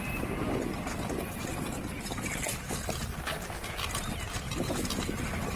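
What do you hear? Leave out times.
Bicycle bumping and rattling over a rough dirt track, with a low rumble of wind on the microphone and scattered sharp knocks.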